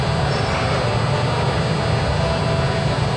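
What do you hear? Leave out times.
Steady low rumble with a faint hum, unchanging throughout: the background noise of a large indoor arena.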